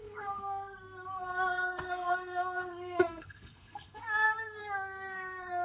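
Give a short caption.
A domestic cat yowling in two long, drawn-out calls.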